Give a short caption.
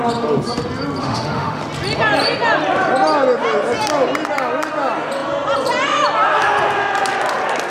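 A basketball dribbled on a gym floor, the bounces echoing in a large hall. Players' and the bench's voices call out over it throughout.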